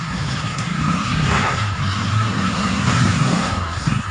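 A motor vehicle engine passing, a low pulsing rumble that swells about a second in and fades near the end.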